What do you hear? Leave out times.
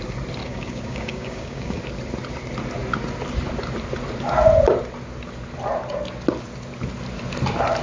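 Small dogs eating rice from stainless steel bowls: quiet lapping and chewing with a few sharp clinks of the bowl.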